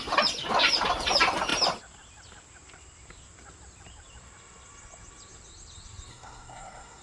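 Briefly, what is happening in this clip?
A flock of chickens clucking and flapping their wings.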